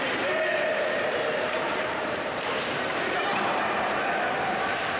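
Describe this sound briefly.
Ice hockey game in play in an indoor rink: scattered shouts and calls over a steady wash of skates, sticks and puck on the ice, with occasional knocks and thuds.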